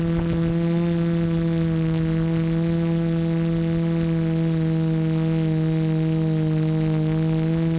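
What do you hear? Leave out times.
TBS Discovery quadcopter's electric motors and propellers buzzing steadily in flight, recorded by the GoPro on board; the pitch dips and rises a little with throttle.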